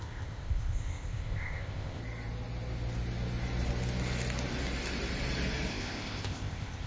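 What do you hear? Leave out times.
Engine of a road vehicle running.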